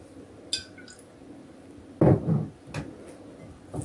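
Kitchen handling sounds: a short high squeak from the plastic lime-juice squeeze bottle, then a dull thud as a bottle is set down on the wooden countertop, followed by a couple of light clicks.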